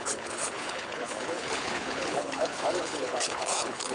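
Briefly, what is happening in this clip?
Low background voices under a steady rustling hiss.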